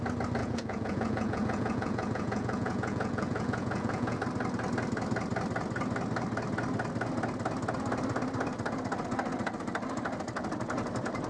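Drott 100 loader's diesel engine running at a steady idle with a rhythmic knocking clatter, still cold and smoking heavily just after a cold start.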